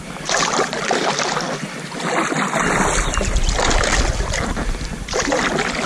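Kayak paddle strokes dipping and splashing in the water, a few separate strokes, the loudest about halfway through.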